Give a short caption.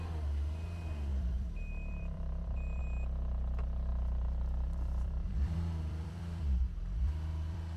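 BRP Ski-Doo Grand Touring 1200 snowmobile's three-cylinder four-stroke engine running and revving up and back down several times as the sled is manoeuvred in deep snow.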